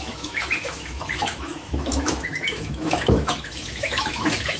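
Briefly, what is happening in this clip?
Ducklings splashing and paddling in bathwater, with short high peeps scattered throughout and a few sharper splashes.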